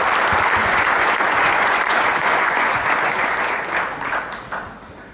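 Audience applauding, a dense patter of many hands clapping that fades away over the last second or two.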